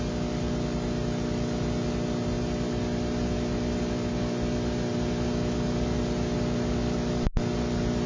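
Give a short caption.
Steady electrical mains hum with a buzzy stack of overtones under a constant hiss, from an old analog videotape recording.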